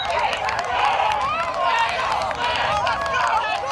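Several men's voices on a football field calling and talking over one another with no single clear speaker, with scattered short clicks.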